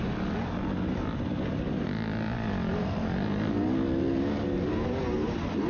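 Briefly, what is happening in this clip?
Dirt bike engine racing along an off-road trail, heard from the rider's own bike, its revs rising and falling again and again as the rider throttles and shifts.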